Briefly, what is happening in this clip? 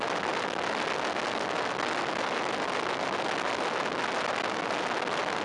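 Steady rush of wind on an outside-mounted microphone and road noise from a fire engine driving at speed, unbroken and without a siren.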